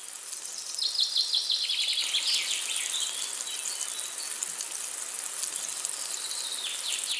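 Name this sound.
birds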